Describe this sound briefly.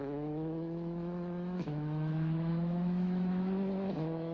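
Ford Focus WRC rally car's turbocharged four-cylinder engine running at high revs at full speed on a gravel stage.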